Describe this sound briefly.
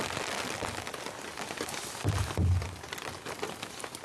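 Steady rain pattering on a tarp and tent, with water running and dripping off the tarp's edge.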